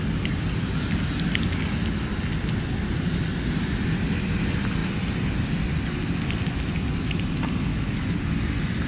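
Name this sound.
insects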